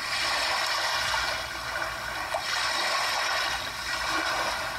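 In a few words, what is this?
water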